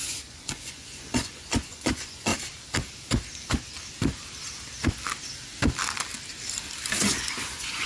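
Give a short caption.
A digging tool chopping and scraping into dry, crumbly soil around a wild yam tuber.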